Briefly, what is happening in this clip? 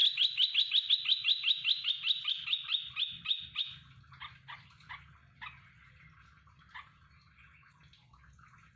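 Bulbul (merbah belukar) calling in bursts of fast, chattering trills.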